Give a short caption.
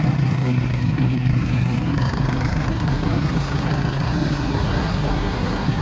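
A small engine running at a steady speed while under way, with a rushing noise of wind or water over it.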